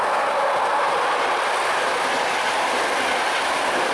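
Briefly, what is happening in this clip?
A ČD passenger train of blue-and-white coaches rolling past close by, its wheels running over the rails with a steady clatter.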